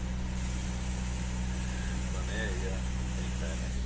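Steady low drone of a diesel engine running, heard from inside a truck cab, with a brief faint voice about halfway through.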